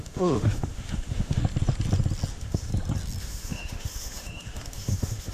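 Spinning reel being cranked while a hooked smallmouth bass is played: a steady run of quick clicks and knocks from the turning handle and rotor.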